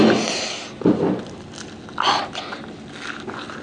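Sticky slime packed with tiny beads being pulled and squeezed out of its tub by hand: a burst of crackly noise in the first second that fades, then a shorter one about two seconds in.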